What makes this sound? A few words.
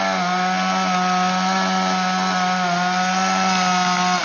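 chainsaw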